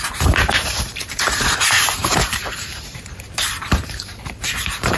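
Pages of a paper booklet being turned and handled: soft rustles with a few light taps and clicks.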